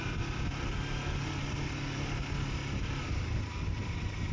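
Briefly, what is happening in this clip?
Kawasaki Versys-X 300's parallel-twin engine running as the motorcycle is ridden along a road, its pitch slowly rising and falling with throttle and speed, over a dense rumble of wind noise.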